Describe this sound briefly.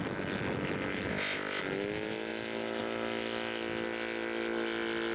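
Wallis autogyro's small piston engine droning overhead in flight, its pitch stepping up and down several times.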